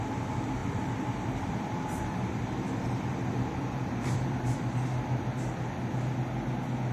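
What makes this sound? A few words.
machine hum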